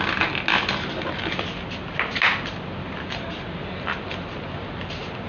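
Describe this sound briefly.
A sheet of paper being folded and creased by hand.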